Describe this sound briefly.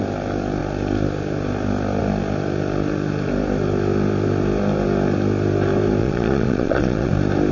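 Steady engine hum, even in pitch and level, as from a vehicle moving slowly.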